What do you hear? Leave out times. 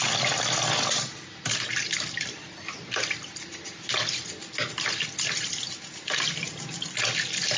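Tap water running into a plastic basin in a stainless steel sink while leafy greens are swished and rinsed by hand.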